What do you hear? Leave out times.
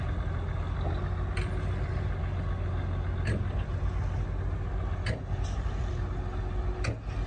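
Heavy diesel construction machinery running steadily.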